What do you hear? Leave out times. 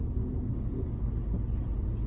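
Low, steady rumble of a car's engine and road noise heard from inside the cabin, easing off as the car slows into queued traffic.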